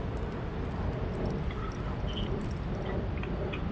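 Baitcasting reel being cranked steadily to bring in a hooked fish: a soft, even gear whir with faint ticks, over a steady low rumble.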